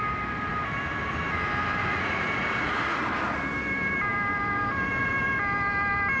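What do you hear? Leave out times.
Two-tone hi-lo sirens of an ambulance and a police car close behind it on an emergency run, their alternating notes overlapping out of step.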